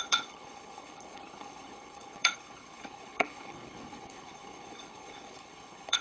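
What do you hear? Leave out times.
Ceramic spoon clinking against a porcelain bowl while scooping rice porridge.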